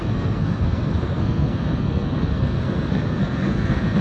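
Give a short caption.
Norfolk Southern freight train's cars rolling past on the rails, a steady, loud wheel-on-rail noise that stays low in pitch.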